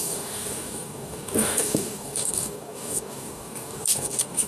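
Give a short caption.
Paper and plastic rustling as cage parts and the instruction sheet are handled.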